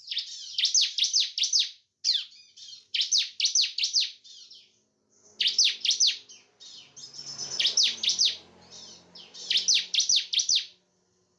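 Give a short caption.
Caged bar-winged prinia (ciblek) singing hard.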